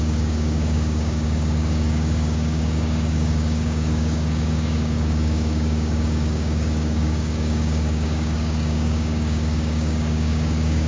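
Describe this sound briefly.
A light propeller aircraft's engine and propeller, heard from inside the cabin, make a loud, steady drone with a constant low hum and its overtones.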